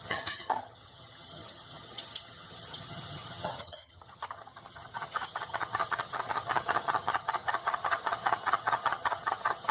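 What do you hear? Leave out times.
Gram-flour batter shaken through a perforated foil container over hot oil, boondi sizzling as it fries.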